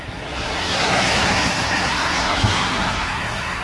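A vehicle passing on the road: a steady rush of tyre and engine noise that swells and then fades away. There is a single low thump about two and a half seconds in.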